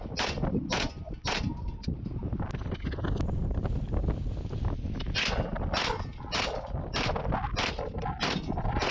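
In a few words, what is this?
gunfire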